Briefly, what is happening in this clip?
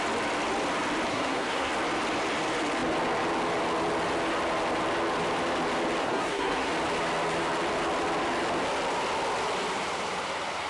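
Navy MH-60 Sea Hawk helicopter running on a carrier deck and lifting off, its turbines and rotor making a loud, steady noise.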